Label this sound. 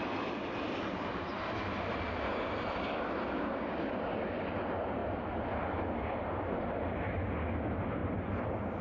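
jet engine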